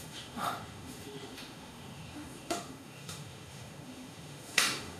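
A small plastic bottle handled by a young macaque and knocked against a concrete floor: a few light clicks and taps, the loudest near the end.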